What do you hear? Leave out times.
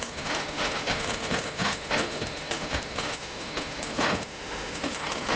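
A small cat toy clattering and jingling in quick, irregular clicks as a kitten bats and pounces on it.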